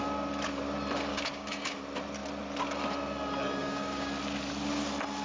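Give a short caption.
Engine of a ride-on paving-stone laying machine running steadily.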